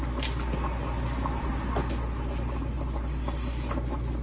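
Seasoning being shaken from a spice shaker onto raw fish in a foil pan: scattered light clicks and patter over a steady low hum.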